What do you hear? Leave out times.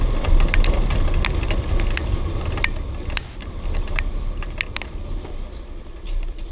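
Suzuki GD 110 motorcycle on the move: a low, steady rumble of engine and wind.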